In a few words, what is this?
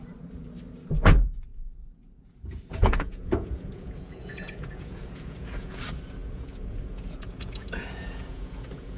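car door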